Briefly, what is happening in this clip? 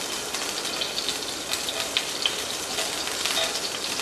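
Food sizzling as it fries in a hot pan, the sizzle swelling and easing in waves.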